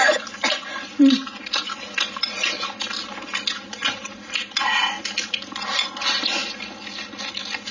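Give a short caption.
A person eating close to the microphone with chopsticks: a steady run of small clicks and smacks from chopsticks and mouth while chewing rice and braised pork with potatoes.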